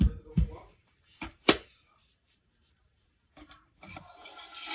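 A few short knocks and taps as toys are handled and set down. After a pause, a hissing noise begins about four seconds in and grows louder.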